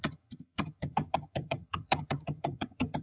tecleo - keyboard
keyboard teclas tecleo
teclas, keyboard, tecleo